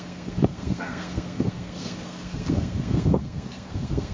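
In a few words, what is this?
boat engine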